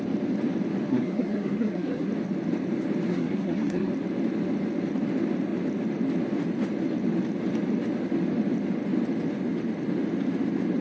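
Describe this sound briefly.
Steady cabin noise inside an Airbus A320-family airliner descending on approach: the even roar of the jet engines and airflow, unchanging throughout.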